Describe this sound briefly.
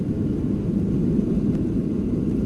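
Cabin noise of a Boeing 737-700 during its landing rollout, heard from over the wing.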